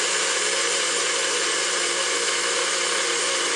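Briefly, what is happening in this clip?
Personal bullet-style blender motor running under load through a thick mix of apple, whole lemon with peel, ginger and habanero, which is a bit hard to blend.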